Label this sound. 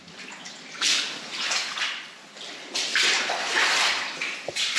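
footsteps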